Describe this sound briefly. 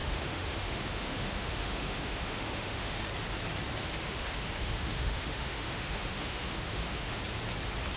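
Steady rain falling.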